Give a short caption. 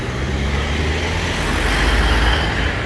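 Urban road traffic running steadily.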